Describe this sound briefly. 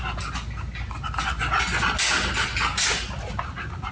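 A bulldog panting, a rough breathy rhythm that runs through most of the stretch.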